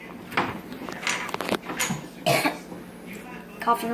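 Plastic LEGO pieces clicking and knocking as they are handled, with a quick run of small clicks about one and a half seconds in and a few louder short knocks around it.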